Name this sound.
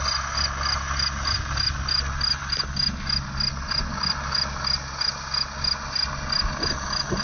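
cricket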